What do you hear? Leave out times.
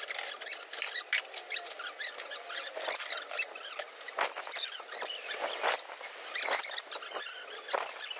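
Fast-forwarded sound of people assembling a metal swing frame: high, chipmunk-pitched voices and a quick run of clinks and knocks from the metal parts.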